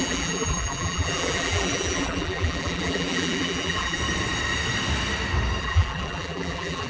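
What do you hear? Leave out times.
Bilevel passenger train rolling slowly along the station tracks, its wheels squealing on the rails.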